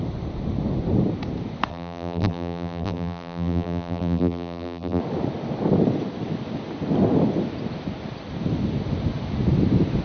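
Wind buffeting the microphone in gusts: a low rumble that swells and fades every second or two. Four faint clicks come between about one and a half and three seconds in.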